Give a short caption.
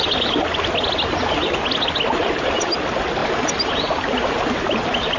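Small songbirds chirping, many quick high chirps scattered throughout, over a steady hiss like running water.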